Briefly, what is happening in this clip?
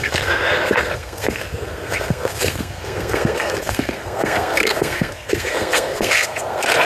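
Footsteps at a steady walking pace on a wet, muddy dirt track strewn with dead leaves.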